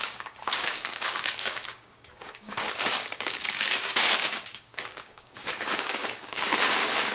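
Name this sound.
crinkling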